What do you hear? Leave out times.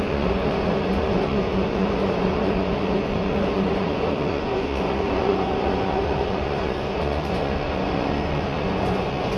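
Cabin sound of a 2021 Gillig Low Floor 40 ft transit bus: its Cummins L9 inline-six diesel running with a steady drone over a low rumble.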